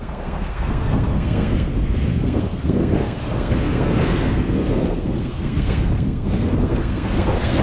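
Steady wind buffeting the microphone, with small waves washing onto a sandy beach.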